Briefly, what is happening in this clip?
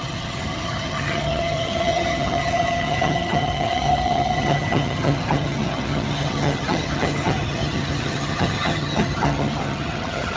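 Thameslink Class 700 electric multiple unit running along the platform close by.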